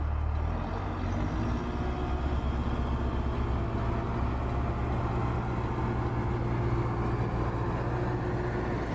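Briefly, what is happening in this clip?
A heavy vehicle's engine running steadily.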